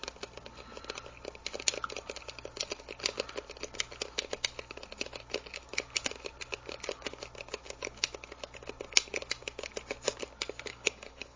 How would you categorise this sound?
Sound effects > Objects / House appliances